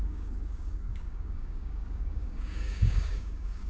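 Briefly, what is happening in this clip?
Low, steady rumble of workshop room noise.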